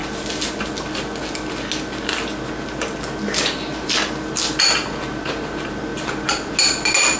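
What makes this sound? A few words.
cutlery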